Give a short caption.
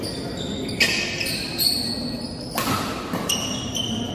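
Badminton rally.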